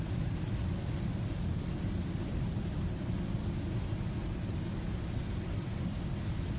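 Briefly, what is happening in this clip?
Steady cabin noise inside a 2016 Audi Q5 3.0 TDI cruising at about 55 mph in heavy rain: a low drone of tyres on the wet road and the V6 diesel engine, with a hiss of rain and spray over it.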